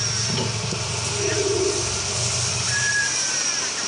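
A metal spatula working on a flat-top griddle, giving a couple of light clicks about half a second in, over a steady low hum that cuts out about three seconds in.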